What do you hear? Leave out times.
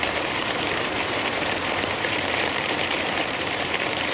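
Steady outdoor background hiss with a constant fine crackling patter.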